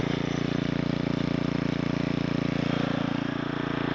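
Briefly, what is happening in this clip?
A 5 hp Briggs & Stratton single-cylinder lawnmower engine running on a homemade motorized bicycle.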